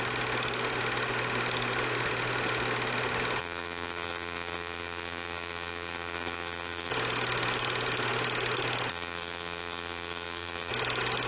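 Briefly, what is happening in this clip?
Steady mechanical hum with hiss, running evenly without change.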